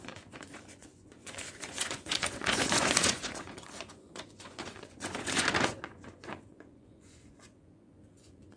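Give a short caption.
Paper instruction manual being pulled out and unfolded, rustling and crinkling in several spells.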